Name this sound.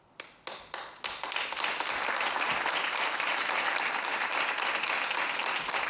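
crowd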